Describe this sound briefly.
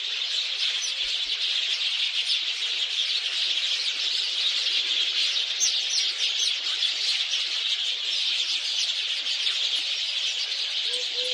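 A dense chorus of many small birds chirping steadily.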